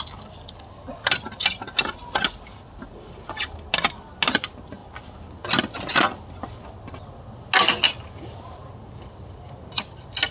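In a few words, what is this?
clicks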